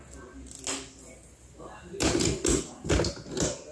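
Colouring pens being handled against each other and the table: one light click a little under a second in, then a quick run of about five sharp clacks in the second half.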